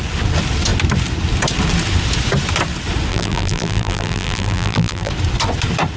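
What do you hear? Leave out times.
Hailstones and heavy rain hitting a car's roof and windscreen, heard from inside the moving car as a dense, irregular clatter of sharp hits over a low road rumble.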